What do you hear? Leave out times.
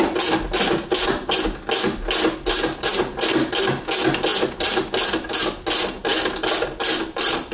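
Ratchet wrench clicking in quick, even strokes as nylock nuts are run down onto carriage bolts.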